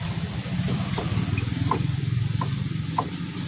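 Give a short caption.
Cleaver chopping on a wooden chopping board.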